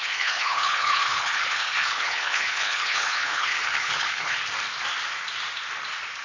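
Audience applauding, a dense, loud clapping that starts at once and slowly tapers off, with one brief high note standing out of it about half a second in.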